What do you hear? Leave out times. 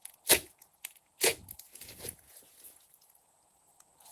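Glossy slime being pressed and kneaded by hand, giving irregular sticky clicks and crackles.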